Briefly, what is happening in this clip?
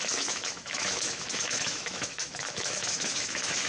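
Close-up crunching of kettle-cooked jalapeño potato chips being chewed, mixed with the crinkling of the chip bag as it is handled.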